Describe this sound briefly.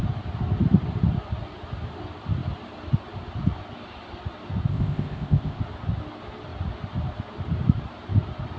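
A cat rummaging in bedding on a bed, searching for a hidden toy: irregular soft rustles and dull thumps of blanket and mattress, with a steady low hum behind.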